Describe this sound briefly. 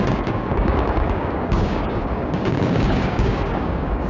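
Fireworks bursting in quick succession: a dense run of sharp bangs and crackling over a continuous low rumble.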